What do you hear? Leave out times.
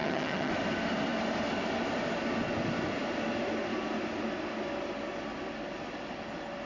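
Locomotive-hauled passenger train passing at low speed, wheels rumbling and squealing on the rails.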